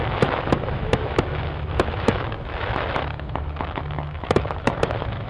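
Fireworks display: an irregular string of sharp bangs, several a second, over dense crackling. The crackle thins out about halfway through.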